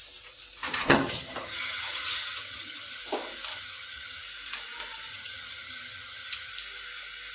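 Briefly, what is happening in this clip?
Breaded potato snacks shallow-frying in hot oil.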